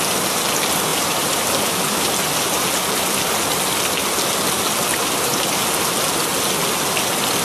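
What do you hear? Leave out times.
Steady rain: a dense, even hiss of falling drops with scattered individual drop ticks.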